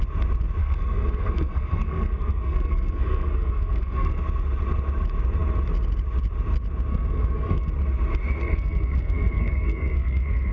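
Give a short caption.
Wind buffeting the microphone of a bike-mounted action camera on a road-bike descent: a steady, loud low rumble with scattered small knocks from the road.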